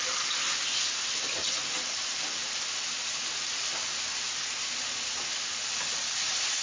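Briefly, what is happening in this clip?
Shiitake, enoki and Japanese leek sizzling as they are stir-fried in a non-stick pan, a steady hiss.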